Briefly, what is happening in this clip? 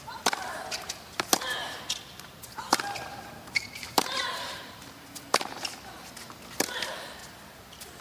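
Tennis ball struck by rackets in a baseline rally.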